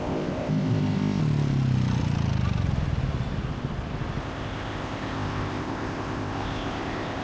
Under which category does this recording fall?
Soundscapes > Urban